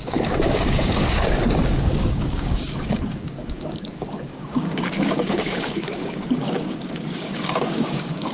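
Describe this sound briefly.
Water splashing as a hooked smallmouth bass thrashes at the surface beside the boat and is scooped into a landing net.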